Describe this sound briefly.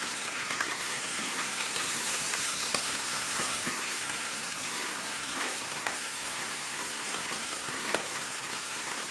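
Fish pieces frying in hot oil in a wok: a steady sizzle with many small crackles and pops.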